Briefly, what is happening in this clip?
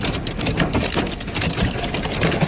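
Hail and heavy rain pelting the pavement and the car, a dense, steady clatter of hailstone hits over the hiss of rain, heard through a partly open car window.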